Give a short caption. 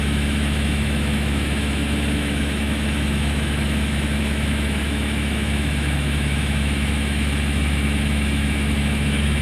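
Single-engine light aircraft's piston engine and propeller droning steadily in flight, heard from inside the cabin.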